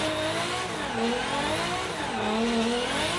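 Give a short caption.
Turbocharged Toyota 2JZ straight-six of a 900 hp Nissan Silvia S15 drift car heard from inside the cabin, its revs climbing and falling again and again as the throttle is worked through a drift run, with tyres squealing.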